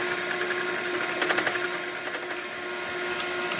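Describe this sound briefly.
Food frying in a nonstick pan over a steady motor hum, with a few sharp clicks of a spatula against the pan.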